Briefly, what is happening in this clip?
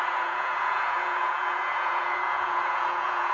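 N-gauge model trains running on the layout: a steady whir of small electric motors with wheel clatter on the track.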